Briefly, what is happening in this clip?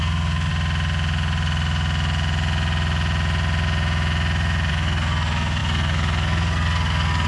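A mini skid steer's two-cylinder Koop diesel engine running at a steady speed.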